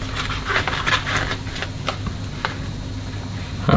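Plastic Blu-ray keep case being handled and closed: faint scattered clicks and rustles, with one louder knock near the end.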